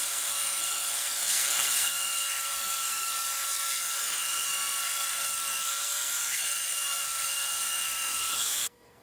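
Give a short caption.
An angle grinder with a wire wheel brushes a steel axe head and winds down.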